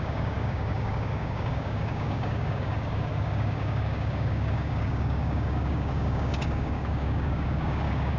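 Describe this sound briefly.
A 2004 Mack CL733 truck's diesel engine idling steadily.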